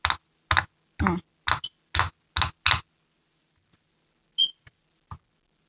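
A plastic drinking straw jabbed again and again at the sealed plastic lid of a shake cup, trying to punch through: about eight sharp clicks, roughly two a second, for three seconds. A short squeak and a faint tap follow.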